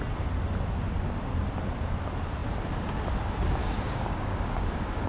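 Steady low rumble of outdoor city background noise, like distant traffic, with a brief hiss about three and a half seconds in.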